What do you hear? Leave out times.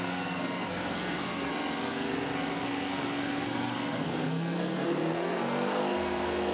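Twin-turbo 363 cubic inch Ford Windsor V8 in an XP Falcon coupe running under load on a chassis dyno.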